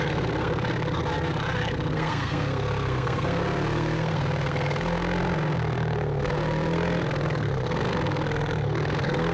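Small drag-bike motorcycle engine running loud while riding. Its pitch rises and falls as the throttle is worked.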